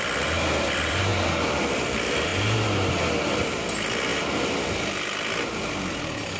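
Isuzu Panther turbo-diesel engine, just rebuilt with a new cylinder liner and piston rings, revved up and down several times, then settling back to idle near the end.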